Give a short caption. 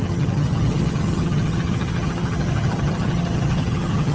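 Small engines of several garden tractors running steadily as a line of them drives past.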